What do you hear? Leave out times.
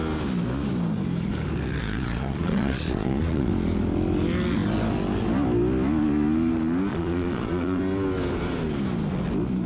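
Motocross bike engine at full race pace, loud, its pitch repeatedly climbing and dropping back as the throttle is opened and closed around the track.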